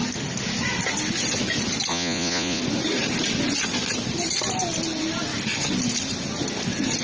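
Dried salted fish being scraped against the blade of a bonti, a curved blade fixed to a wooden board: irregular, crisp scratching strokes, several a second, as the scales are cleaned off.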